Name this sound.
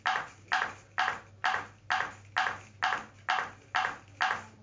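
ping pong ball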